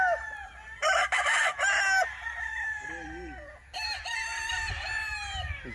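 Several gamefowl roosters crowing, their long drawn-out crows overlapping one another, with one louder, closer crow about a second in.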